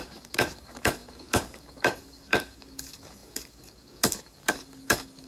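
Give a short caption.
A heavy curved knife chopping green fodder stalks on a wooden block.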